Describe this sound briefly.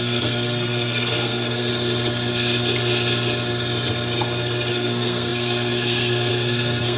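Tormek T8 wet sharpening grinder running, its motor and geared drive humming steadily.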